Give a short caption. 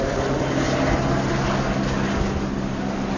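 Helicopter in flight.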